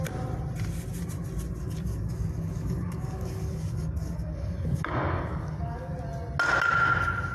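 A brick being set into wet cement mortar by hand: a short scrape about four and a half seconds in, then a louder, sudden scrape or knock with a ringing tone that fades over about a second near the end. Voices talk in the background over a steady low hum.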